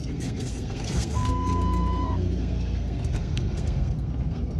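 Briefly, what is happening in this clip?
Car driving slowly, heard from inside the cabin: a steady low engine and road rumble.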